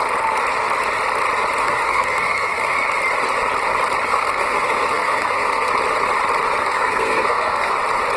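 A large outdoor crowd applauding steadily.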